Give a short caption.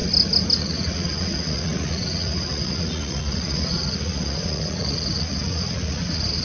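Insects chirring in repeated high-pitched trills over a low background rumble.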